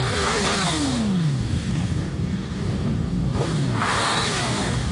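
A procession of sport motorcycles riding past, engines revving, with their pitch falling as each bike goes by. More revving rises and falls again about four seconds in.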